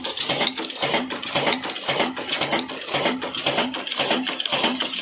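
Old 22 hp Diamond diesel oil engine running steadily, with a regular knocking beat of about four to five strokes a second.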